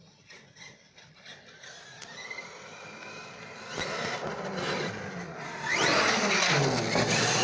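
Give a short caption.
HPI Savage XL RC monster truck fitted with a brushless motor (LRP Dynamic 8 2200kv on a Hobbywing 150A ESC) whining as it speeds up and slows down, the pitch gliding up and down.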